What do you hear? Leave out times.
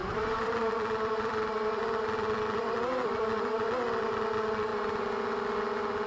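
Brushless motors of a 250-size FPV racing quadcopter, picked up by its onboard camera.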